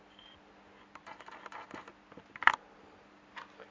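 Light clicks and taps of a brass euro lock cylinder and small metal tools being handled on a plastic board, with one sharper clack about two-thirds of the way through.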